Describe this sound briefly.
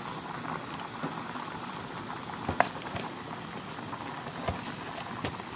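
A pot boiling on a gas stove with a steady bubbling hiss, and a few light clicks over it.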